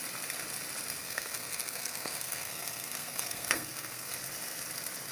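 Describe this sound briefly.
Creamy butter chicken gravy, thinned with a little water, sizzling steadily in a non-stick kadai.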